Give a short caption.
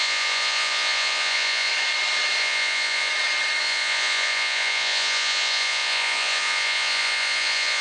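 DeWalt DCBL720P1 20 V brushless cordless handheld leaf blower running steadily.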